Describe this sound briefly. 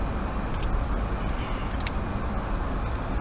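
Steady road and engine noise inside a moving Jeep's cabin, a low rumble throughout.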